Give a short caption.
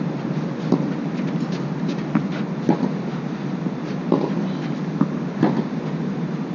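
Tennis balls struck back and forth with racquets in a steady baseline rally.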